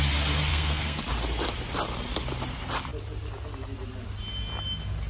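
A low engine rumble from a motor vehicle, loudest at first and fading after about a second, with a few faint clicks and a short high beep near the end.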